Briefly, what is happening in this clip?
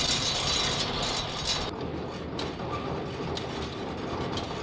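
Steel roll-up door being raised by its hand chain hoist: a continuous rapid clatter of chain links running over the hoist and slats rattling as they coil.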